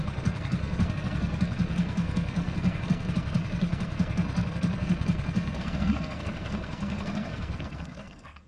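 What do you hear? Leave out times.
Nissan Marine four-stroke outboard motor idling steadily just after starting, left running to warm up.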